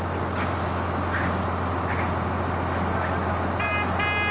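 Steady rushing noise of a hose line spraying water onto a burning car's engine compartment over a low steady hum. Near the end, two short horn-like tones sound in quick succession.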